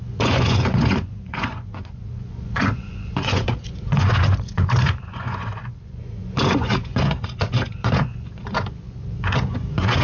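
Small die-cast toy cars being picked up and set down in a cardboard box: irregular clicks, clinks and scrapes as they are lined up in rows.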